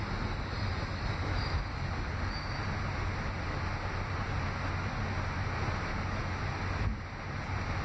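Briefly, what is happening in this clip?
Running noise heard from inside an R68A subway car in motion: a steady rumble of wheels on the rails over a constant low hum.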